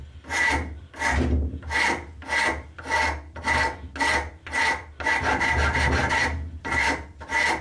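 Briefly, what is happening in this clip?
Hand saw cutting through a wooden knife-handle block held in a vise.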